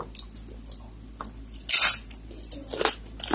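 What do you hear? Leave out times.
A person eating tortilla chips from a bowl of taco soup, crunching and chewing.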